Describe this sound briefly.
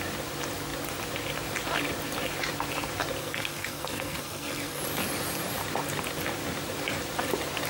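Mother cat licking her newborn kitten: faint, irregular wet licking and smacking clicks.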